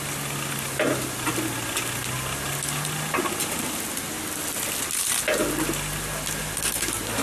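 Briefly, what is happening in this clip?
Soft scattered taps and rustles of hands working pastry on a baking tray, over a low steady hum.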